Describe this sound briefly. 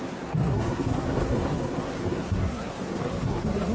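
Steady heavy rain with thunder rumbling low several times.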